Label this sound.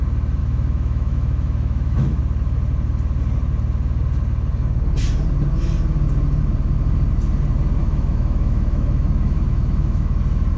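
tow truck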